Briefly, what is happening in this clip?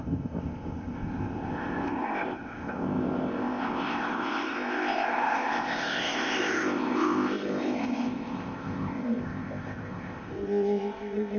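Engines of sports cars lapping a race circuit, among them a Porsche 997 GT3's flat-six on an X-ost exhaust, heard from trackside.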